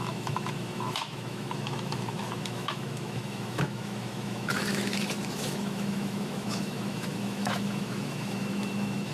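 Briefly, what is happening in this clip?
A knife cutting through a block of ham on a plastic cutting board, with a few sharp taps as the blade hits the board, over a steady low hum.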